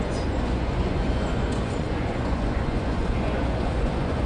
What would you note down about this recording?
Standing still pointing the pics at the entrance to security. Tascam DR40, built-in mics